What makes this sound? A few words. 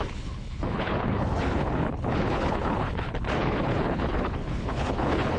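wind noise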